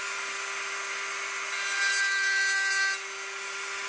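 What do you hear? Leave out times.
Nankai mini grinder (handheld rotary tool) running at a steady whine while its engraving bit cuts into a sheet of acrylic.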